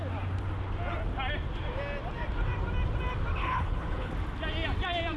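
Football players calling and shouting to each other across the pitch during play, in short scattered calls over a steady low rumble.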